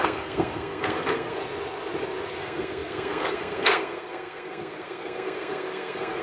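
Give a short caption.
Hitachi crawler excavator's diesel engine and hydraulics working steadily as it digs and swings a loaded bucket, with a thin steady whine over the engine. Several sharp metal clanks stand out.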